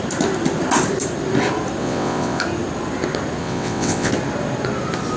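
Typing on a computer keyboard: faint, scattered keystrokes in short runs, mostly in the first second and again around four seconds in.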